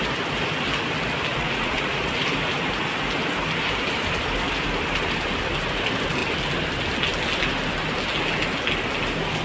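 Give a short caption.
Heavy rain pouring steadily, an even hiss with no pauses.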